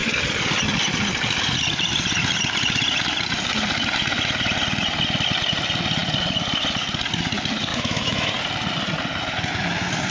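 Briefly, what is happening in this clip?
Street noise heard from a moving bicycle.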